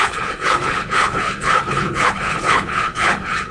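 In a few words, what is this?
scissors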